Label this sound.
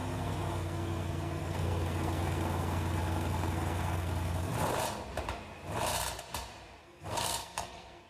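car engine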